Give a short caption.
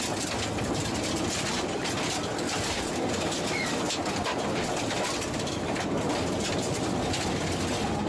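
Subaru Impreza GC8 rally car's flat-four engine pulling hard, heard from inside the cabin, its revs climbing several times as it accelerates through the gears. Over it, tyre and gravel noise with many sharp ticks of stones striking the body.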